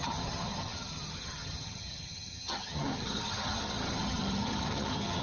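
An engine idling steadily, with one sharp click about two and a half seconds in, after which a higher tone rises and holds.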